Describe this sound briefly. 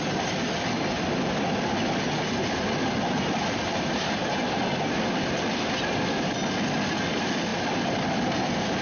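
Wagons of a freight train, covered hoppers and boxcars, rolling past close by at a steady speed: a loud, unbroken noise of steel wheels running on the rails and the wagon bodies rattling.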